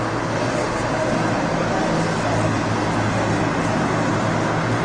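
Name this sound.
background noise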